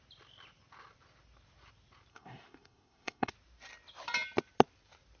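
Hands working a plastic bottle and cardboard: small scrapes, then a few sharp clicks, a short crinkling rustle and one loud click in the second half.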